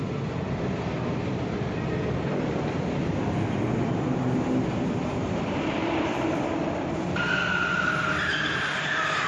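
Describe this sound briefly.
Car engines revving and tyres squealing as cars spin donuts on concrete.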